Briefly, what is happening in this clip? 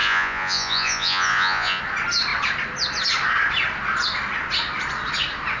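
A large flock of crows cawing overhead, many short harsh calls overlapping in a continuous chorus.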